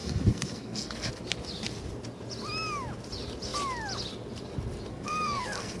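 Kitten meowing three times, each a short high call that rises and falls in pitch. There is a low thump about half a second in.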